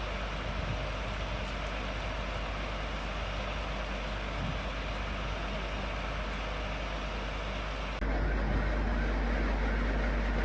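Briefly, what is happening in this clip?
A parked MAN fire engine's diesel engine running steadily, with outdoor street noise.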